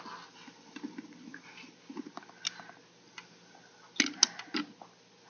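Johnny Lightning die-cast toy cars being handled and set down on a table: faint light clicks and taps, with a cluster of sharper clicks about four seconds in.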